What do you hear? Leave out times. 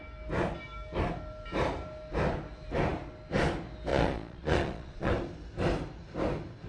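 Rio Grande Southern No. 20, a narrow-gauge steam locomotive, working under steam.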